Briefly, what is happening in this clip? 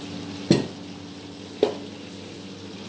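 Cauliflower frying in a pan of oil, a steady sizzle over a low hum.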